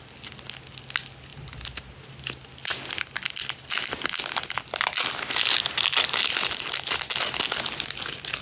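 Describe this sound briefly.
Plastic packets of foam clay crinkling as they are snipped with scissors and peeled open.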